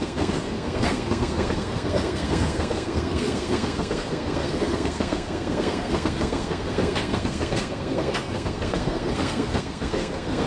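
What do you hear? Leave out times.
CPKC freight train's cars rolling past: a steady rumble of steel wheels on rail, with irregular clicks and clacks.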